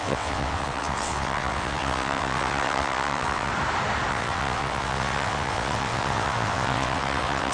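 Steady outdoor noise of road traffic, with a few faint clicks.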